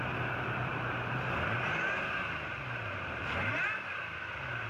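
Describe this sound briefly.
A 2013 Toyota Tacoma's TRD-supercharged 4.0 L 1GR V6, freshly fitted with a smaller 2.825-inch URD supercharger pulley, starts and settles into a steady idle.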